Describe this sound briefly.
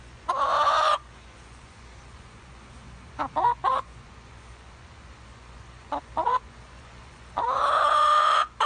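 Chicken calling.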